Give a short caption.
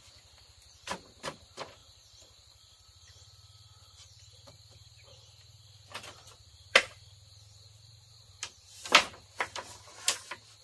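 Insects chirring steadily in the background, with scattered sharp knocks and clicks at irregular intervals.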